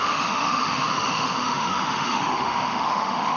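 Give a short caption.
Electric paint-spray unit's motor running with a steady whine while a plank barn wall is sprayed.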